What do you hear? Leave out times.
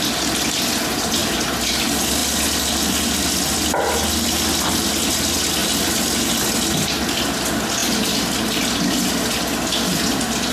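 Kitchen tap running steadily into the sink as raw chicken drumsticks are rinsed under it, with three sharp knocks spread through it.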